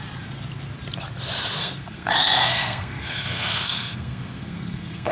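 A man sucks in air sharply through his mouth four times, each a short hissing breath, the second the loudest. These are mouth-watering reactions to the sourness and chili heat as he eats green calamansi with chili.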